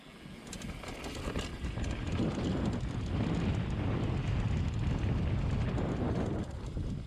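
Mountain bike tyres rolling over a hard-packed dirt trail, with wind buffeting the action camera's microphone; the rumble swells about one and a half seconds in and stays loud, dipping briefly near the end.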